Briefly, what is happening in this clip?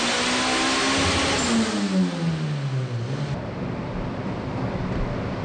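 Turbocharged Honda B18 non-VTEC four-cylinder making a full-throttle dyno pull under about 21 psi of boost: revs climb steadily to about 7,900 rpm with a high whine rising alongside.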